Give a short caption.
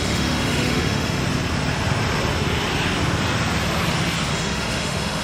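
Motor traffic.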